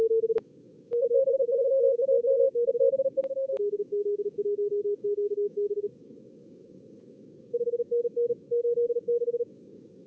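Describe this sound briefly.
Computer-simulated Morse code (CW) contest traffic from a logging program's practice mode: fast keyed tones at several pitches between about 300 and 600 Hz, in quick groups with short gaps and sometimes two signals at once, over a narrow band of receiver hiss. A few faint clicks sound between the groups.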